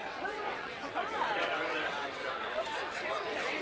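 Crowd chatter: many people talking at once, with overlapping voices and no single speaker standing out.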